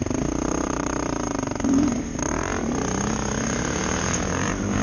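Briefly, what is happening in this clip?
Dirt bike engine under power on a dirt trail, its pitch climbing and dropping back again and again as the rider revs and shifts.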